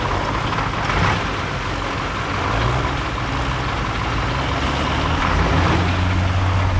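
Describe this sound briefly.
Diesel engine of a 6x6 trial truck working under heavy load as it crawls through deep mud ruts.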